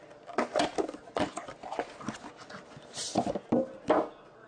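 Hockey card box and packs being opened and handled on a table: about ten sharp taps and knocks, with a short rustle of packaging about three seconds in.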